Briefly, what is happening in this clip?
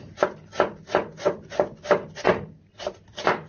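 Chef's knife slicing peeled apples on a wooden cutting board: sharp knocks as the blade goes through the fruit and strikes the board. The knocks come in bursts with short pauses.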